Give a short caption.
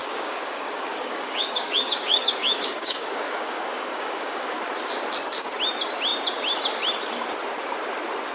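Grey-streaked flycatcher calling.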